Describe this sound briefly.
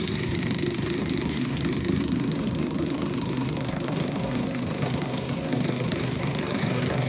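Engine of a 3-inch water pump running steadily below full throttle, pumping water through the hoses.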